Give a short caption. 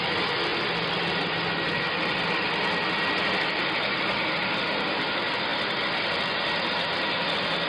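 Kraft paper slitter-rewinder running loudly and steadily as it cuts and winds paper.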